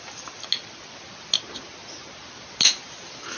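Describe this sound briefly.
Three small sharp clicks of a paracord bracelet's black plastic buckle, which has a built-in flashlight, being handled.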